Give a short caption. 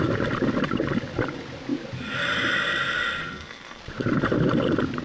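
Scuba diver breathing through a regulator underwater: three short hissing inhalations through the demand valve, with bursts of low bubbling exhaust bubbles between them.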